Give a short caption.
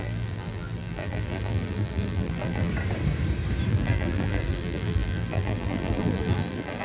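Freight cars of a fast-moving freight train, tank cars and covered hoppers, rolling past with a steady rumble and their wheels clicking over the rail joints.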